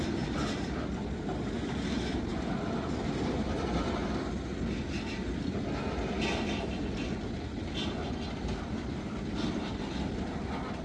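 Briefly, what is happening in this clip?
Freight train boxcars rolling past: a steady rumble of steel wheels on the rails, with occasional sharp clicks and clanks.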